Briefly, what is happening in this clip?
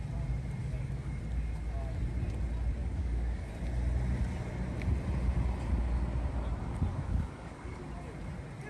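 Low, steady rumble of road traffic and vehicles beside a roadway, with indistinct voices in the background.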